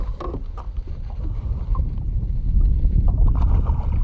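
Steady low rumble of wind on the microphone and water around a small boat, getting a little louder after about three seconds, with small clicks and knocks from a camera and gear being handled.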